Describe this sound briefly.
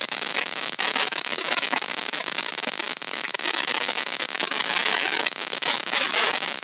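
Handheld router running and cutting a deep mortise into a wooden chair part, a loud rough whine with uneven crackle as the bit chews through the wood.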